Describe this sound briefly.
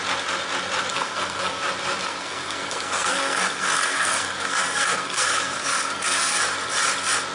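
Wood lathe running steadily while a hand-held gouge cuts the spinning wood blank. The cutting comes in three longer stretches of scraping and chatter, and between them only the lathe's steady running is heard.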